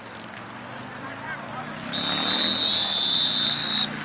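Referee's whistle blown in one long, shrill blast lasting about two seconds, starting about halfway in, blowing the play dead after a tackle. Voices of players and spectators murmur underneath.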